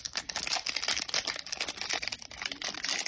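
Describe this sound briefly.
A foil-wrapped 2023 Panini Prestige trading-card pack being torn open and crinkled by hand. It makes a dense, irregular run of sharp crackles.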